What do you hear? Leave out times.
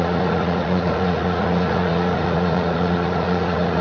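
A steady low hum over a faint hiss, unchanging throughout: the drone of a motor or appliance running in the room.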